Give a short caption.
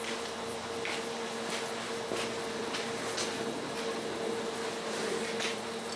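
Punctured lithium iron phosphate cell venting and boiling its electrolyte as it discharges internally: a steady fizz with scattered crackles, over a steady low hum.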